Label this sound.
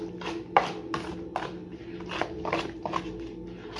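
stirring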